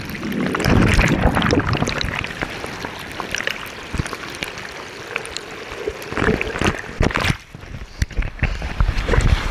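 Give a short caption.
Ocean surf breaking over and around a board-mounted action camera.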